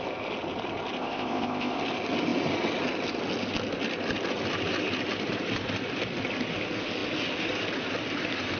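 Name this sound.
model train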